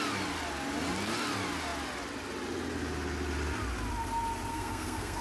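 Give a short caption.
1983 Porsche 911SC's air-cooled flat-six idling steadily.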